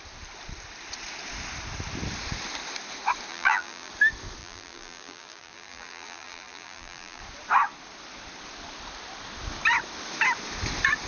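Small Yorkshire Terrier barking in short, high yaps: a few scattered barks, then a quicker run of about five near the end. Waves wash over shingle throughout.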